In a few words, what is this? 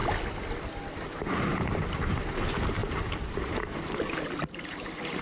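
wind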